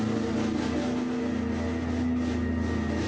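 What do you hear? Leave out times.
Live rock band playing a loud, droning psychedelic jam: sustained amplified guitar and bass tones held under a steady wash of higher sound.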